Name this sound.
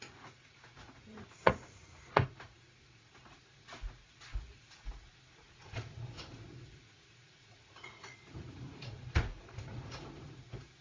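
dishes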